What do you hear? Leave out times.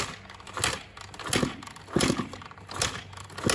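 Honda CR125 two-stroke dirt bike being kick-started with the choke on.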